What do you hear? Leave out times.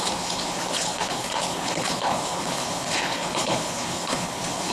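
Cigarette carton packaging being unwrapped by hand.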